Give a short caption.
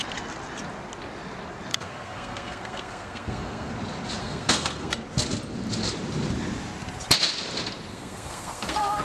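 Stunt scooter wheels rolling over concrete skatepark ramps, with many sharp clacks and knocks of the wheels and deck landing and striking the surface.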